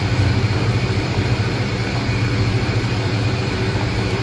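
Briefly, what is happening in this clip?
A steady low machine hum, unchanging throughout.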